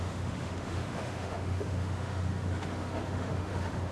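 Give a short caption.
Small motor launch under way on a river.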